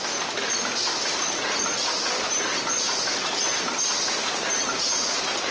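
Double-wall paper cup machine running: a loud, steady mechanical clatter that repeats in a short cycle about twice a second.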